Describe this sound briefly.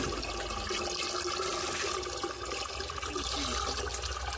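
Water from a hose pouring into a partly filled plastic watering can, splashing steadily as the can fills.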